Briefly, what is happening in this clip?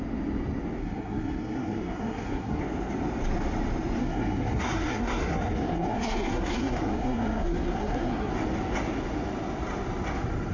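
Articulated electric tram running slowly through a curve in the track, with a steady rumble of its wheels on the rails.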